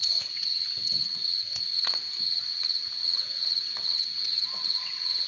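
Crickets chirping, a steady high-pitched pulsing at about two to three chirps a second.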